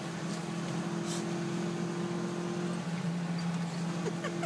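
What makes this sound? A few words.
car engine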